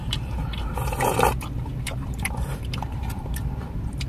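Mukbang eating sounds: chewing sundae gukbap, with scattered small clicks of a plastic spoon and chopsticks in plastic takeout bowls and a brief louder noise about a second in.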